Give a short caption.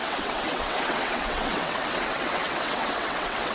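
Shallow, fast river rushing over boulders and stones: a steady churning rush of water with no breaks or changes.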